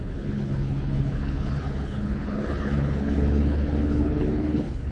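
A passing motor vehicle's engine running, growing louder to a peak about three to four seconds in and fading away near the end.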